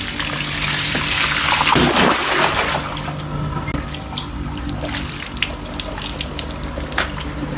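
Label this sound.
hose water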